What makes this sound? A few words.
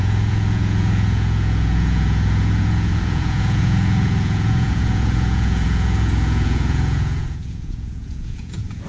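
engine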